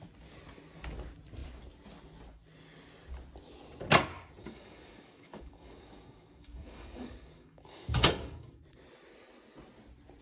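Two sharp knocks or latch clicks about four seconds apart, the second as the hinged door of a Stiltz Duo Vista home lift is pulled open. Faint shuffling and handling noise fills the gaps.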